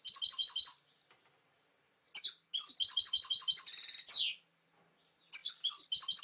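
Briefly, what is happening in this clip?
Domestic canary singing.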